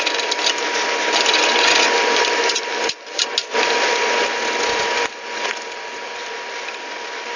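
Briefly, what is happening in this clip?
Rag rubbing and small metallic clinks and knocks from hands cleaning grime off a motorcycle engine and frame.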